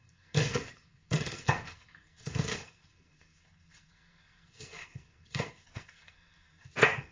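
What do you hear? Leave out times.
Kitchen knife chopping a red onion on a newspaper-covered counter.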